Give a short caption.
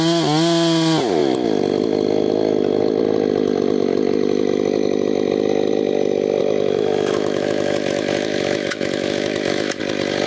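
Stihl MS 500i chainsaw with a 36-inch bar and a hand-filed square chain, running hard as it cuts through a big tree trunk.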